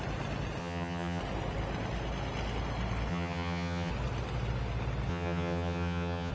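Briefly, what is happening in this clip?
Truck engine running at low speed, steady.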